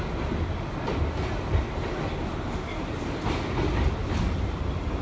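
Bombardier R62A subway car running, heard from inside the car: a steady low rumble with a few sharp clicks of the wheels over the rails.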